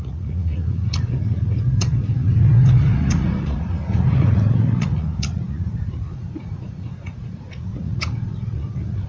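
Close-up eating sounds of a man eating rice and curry with his hand: scattered sharp clicks and smacks, roughly a second or so apart, over a low steady hum that swells twice, about two and a half and four seconds in.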